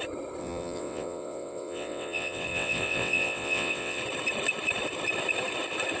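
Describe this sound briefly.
Metal lathe turning a welded steel hydraulic shaft while a cutting tool cuts into the weld bead at the shaft-to-clevis joint: a steady machine run with a high ringing tone from the cut.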